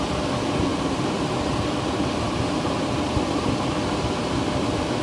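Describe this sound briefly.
Blower motor and fan of an old Trane air handler running steadily, an even rush of air with a faint steady hum. One short click comes late on.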